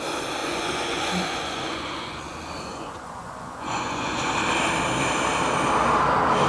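Soft, slow breathing, two long breaths with a short pause between them, the second louder.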